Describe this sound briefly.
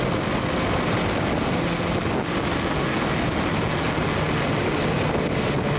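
BMW S1000R's inline-four engine running under way.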